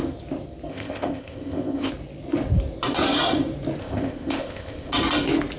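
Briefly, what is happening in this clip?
Metal ladle stirring a soupy chicken and cabbage stew in a wok: irregular scrapes and clinks against the pan, with wet sloshing of the broth.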